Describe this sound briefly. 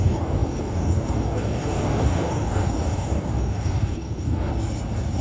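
Small gas-turbine jet engine with afterburner running steadily at low turbine speed.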